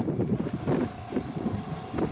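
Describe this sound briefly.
A small 3.5 hp outboard motor running under way pushes an inflatable dinghy, with choppy water splashing and wind on the microphone.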